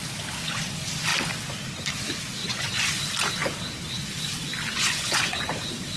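Water trickling and dripping, with a few short splashes about two, four and nearly five and a half seconds in, as a baited fishing longline is lifted from the canal and checked.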